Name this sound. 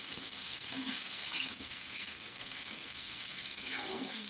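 frying vegetables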